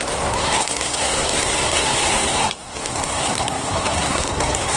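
Sausages sizzling on a grill grate over a campfire, with the fire crackling in small sharp pops. The sound breaks off briefly a little under three seconds in, then carries on.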